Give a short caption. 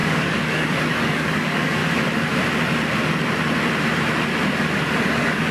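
Light aircraft engine and propeller running steadily in cruise, heard inside the cabin as a loud, even drone mixed with rushing airflow noise.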